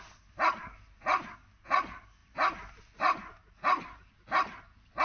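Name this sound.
dog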